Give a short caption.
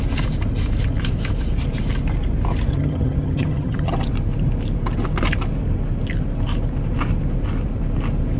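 A person biting and chewing fries.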